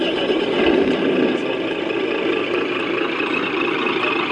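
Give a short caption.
Truck engine idling steadily at an even pitch.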